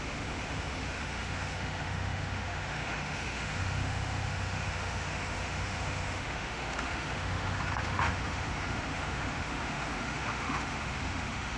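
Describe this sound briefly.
2021 Jeep Gladiator Willys pickup crawling slowly over a gravel trail, its engine running low and steady near idle.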